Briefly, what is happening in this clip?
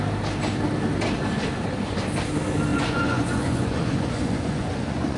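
A State Railway of Thailand diesel railcar train pulls slowly into the platform. Its engine rumbles low and grows louder as it comes alongside.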